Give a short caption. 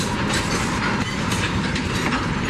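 Empty freight wagons rolling past close by: a steady rumble and clatter of steel wheels over the rail joints, with knocks and rattles from the empty cars.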